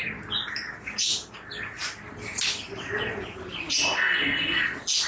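Small birds chirping, with a few sharp clicks of plastic Connect 4 discs being handled and dropped into the grid.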